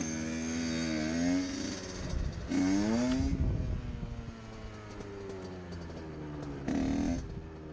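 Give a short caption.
Small two-stroke motorcycle and scooter engines idling, with the scooter revved hard again and again in quick rising whines as it is popped up into wheelies.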